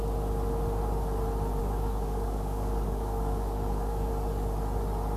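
Steady electrical hum and hiss in the recording's background, with a constant higher tone over a deep low drone and nothing else happening.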